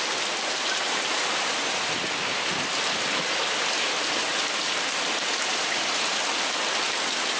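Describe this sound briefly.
Heavy thunderstorm rain pouring down and pelting the ground, a steady dense hiss.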